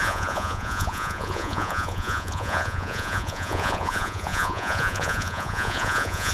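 Penn spinning reel being cranked hard against a hooked jack crevalle, its gears sounding rough in repeated bursts, like a cheap reel: it is overdue for servicing. A steady low hum runs underneath.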